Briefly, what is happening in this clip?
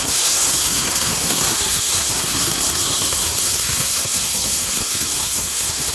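Pressure cooker whistling: steam hissing loudly and steadily out from under the weighted whistle valve, the sign that the cooker has reached full pressure.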